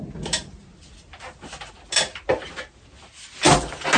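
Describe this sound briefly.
Knocks, rustles and clatter from hanging a rolled bamboo blind while working on a stepladder.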